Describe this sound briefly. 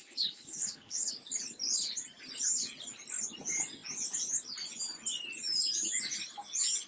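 Many small songbirds chirping at once: a dense, continuous chatter of short, high chirps, many of them falling in pitch.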